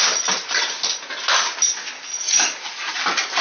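A key scraping and slicing through packing tape to open a cardboard box. It comes as a string of short, sharp, scratchy strokes, the strongest nearly two and a half seconds in.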